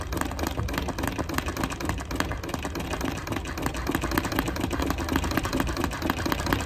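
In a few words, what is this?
sewing machine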